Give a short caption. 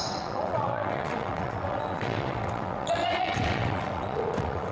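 Basketball game in a gym.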